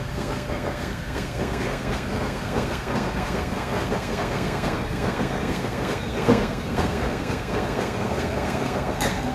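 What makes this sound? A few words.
hospital bed motor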